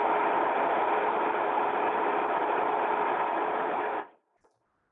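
Countertop blender running at full speed, whirring a thick oat-and-banana waffle batter, a steady noise with a constant motor whine; it cuts off about four seconds in.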